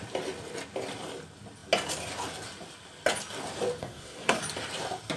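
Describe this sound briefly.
A spoon stirring fried potatoes, paneer and peas with dry spices in an aluminium pot, the food sizzling lightly. The spoon scrapes and knocks against the pot.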